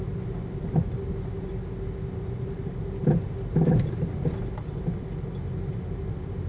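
A car driving, with steady road and engine noise and a faint steady hum, broken by a few short knocks and rattles, most of them around the middle.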